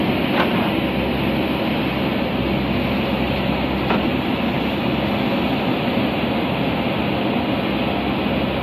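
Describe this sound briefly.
JCB backhoe loader's diesel engine running steadily as its backhoe arm digs into the hillside soil, with a few faint clicks from the working arm and bucket.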